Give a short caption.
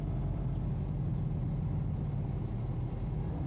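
MAZ-203 city bus running on the road, heard from inside the passenger cabin as a steady engine hum with road noise.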